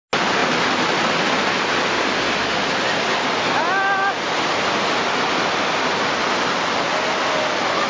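Loud, steady rushing noise that cuts in abruptly just after the start, with a short rising call about three and a half seconds in.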